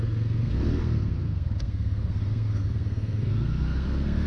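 Bajaj Pulsar P150's single-cylinder engine running at idle with a steady throb. There is a single click about two seconds in, and the engine note shifts slightly near the end.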